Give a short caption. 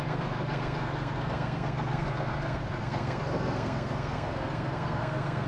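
Go-kart engine running steadily at speed, heard loud from on board the kart, with a constant low drone.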